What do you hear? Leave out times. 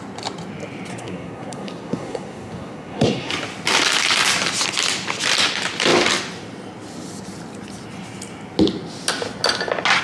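Plastic bottle and packaging handled on a table.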